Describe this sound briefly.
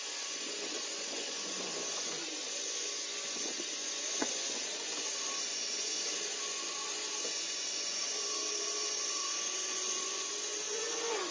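Power tool cutting the ends off a steel headlight bar.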